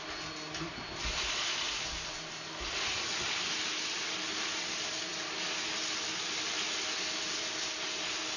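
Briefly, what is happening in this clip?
Upright vacuum cleaner running steadily on carpet.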